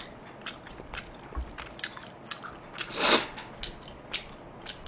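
A person eating saucy stir-fried instant noodles: wet chewing with many small sharp mouth clicks, and one louder slurp of noodles about three seconds in.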